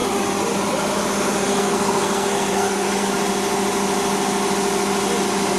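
Marksan K-BOS Mudmaster MS-1200 rice combine harvester running steadily while it unloads threshed grain from its spout: a constant engine hum over an even hiss.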